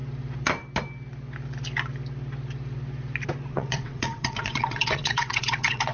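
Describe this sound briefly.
Kitchen utensil sounds: a metal spoon clinking against a ceramic bowl while meat is seasoned and mixed.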